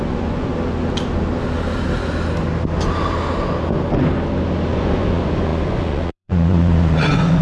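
Steady low hum with a few faint clicks about three and four seconds in; just past six seconds it cuts out for a moment and comes back louder, with a held low tone.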